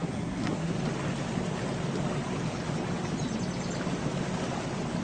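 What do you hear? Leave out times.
A 32-foot cabin cruiser's engine running steadily under way, a constant low drone, with water washing along the hull.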